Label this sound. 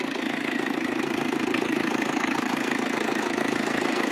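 diesel engine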